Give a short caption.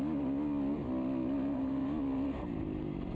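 Motocross bike engine heard from on board, revving up hard and dropping off again and again as the rider works the throttle and gears around the track.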